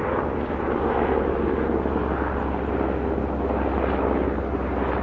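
Helicopter flying, a steady rotor and engine noise with a low hum underneath.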